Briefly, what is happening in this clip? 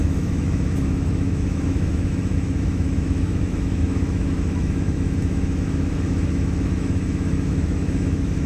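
AKN diesel railcar running along the track.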